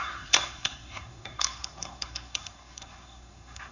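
Sharp, irregular clicking of a small 10 mm wrench working the bolt on an e-bike's front fender and headlight bracket as it is tightened, a dozen or so clicks that thin out near the end.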